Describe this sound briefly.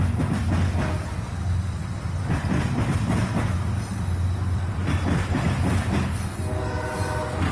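Freight train passing.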